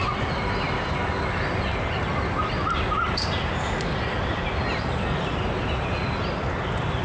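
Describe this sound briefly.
Outdoor ambience.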